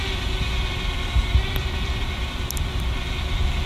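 Small camera drone's propellers humming steadily as it climbs overhead: a faint whine of several steady tones over a low rumble, dipping briefly in pitch at the start.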